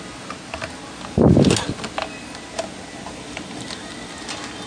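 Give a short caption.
Handling noise from a stand fan's plastic motor housing with a screwdriver worked through a hole in it: three short bursts of rubbing and knocking, each ending in a sharp click, the last the loudest.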